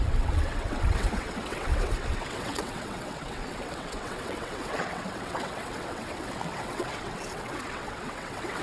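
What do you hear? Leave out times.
Gentle sea water washing and lapping against shoreline rocks.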